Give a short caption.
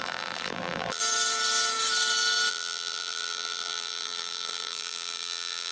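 Combination woodworking machine with a jointer cutterhead planing boards pass after pass: the cutting noise swells and drops over a steady motor hum.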